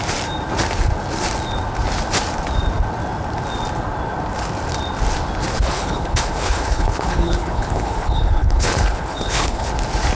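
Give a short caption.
Footsteps and rustling through dry leaf litter and ferns, with irregular sharp snaps and clicks from twigs and handled gear.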